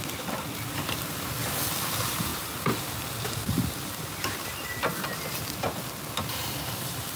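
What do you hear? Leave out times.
Marinated meat sizzling on a barbecue grill, a steady hiss, with brief clicks of metal tongs now and then as the pieces are turned.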